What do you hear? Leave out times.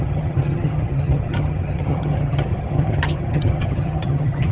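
Cabin noise of a Mercedes Sprinter 4x4 van driving slowly over a rough dirt road: a steady low rumble of engine and tyres, broken by frequent knocks and creaks as the van jolts over bumps.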